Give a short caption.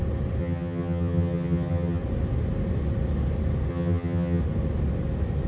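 Airbus A319 cabin noise in flight, heard from a window seat over the wing: a steady deep rumble of the CFM56 turbofan engines and rushing air, with a steady hum running through it.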